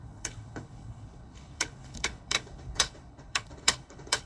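A series of about ten sharp clicks at uneven intervals from a hydraulic floor jack as it lets the car down.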